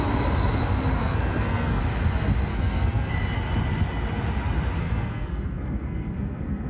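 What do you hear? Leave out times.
Brookville Liberty modern streetcar running past on street track, an electric whine slowly falling in pitch over the rumble of wheels on rail.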